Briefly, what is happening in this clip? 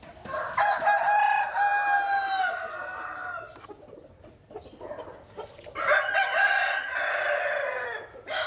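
Roosters crowing again and again, one long crow after another with short pauses between.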